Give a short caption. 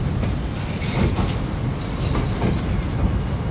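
Heritage mixed train rolling along jointed track, its wheels clicking over the rail joints at an uneven rhythm over a steady low rumble, getting gradually louder.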